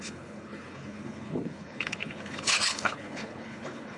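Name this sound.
dipstick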